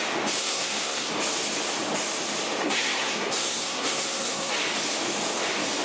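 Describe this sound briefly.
Large vertical multi-cylinder stationary engine, direct-coupled to a generator, being started on compressed air.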